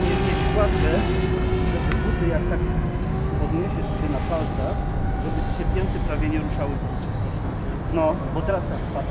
Poznan, UAM Campus. - drone testing
a couple playing with a small, agile drone. they are flying it over the campus and back. just testing how it works I guess. the sound of drones becomes more and more recognizable and common. something that was not known just a few years ago.
about 50m away a guy is teaching other guy how to ride roller skates, you can clearly hear their conversation, muffled only by the sound of a truck and the drone
(roland r-07)